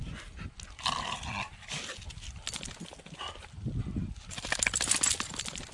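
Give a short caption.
Sounds of shar-pei dogs moving about close to the microphone.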